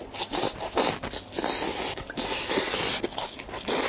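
Close-miked eating sounds: rice vermicelli noodles slurped and chewed, with crunching and a spoon scraping the plate, in a string of short bursts.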